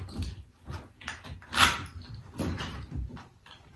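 Light handling noises of wooden picture-frame pieces on a workbench: small scattered knocks and clicks, with one short, louder scrape about one and a half seconds in.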